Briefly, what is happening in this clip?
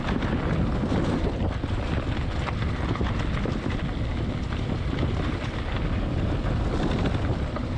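Wind buffeting the microphone while riding an electric mountain bike along a dirt trail: a steady low rumble with scattered clicks and rattles from the tyres and bike over rough ground.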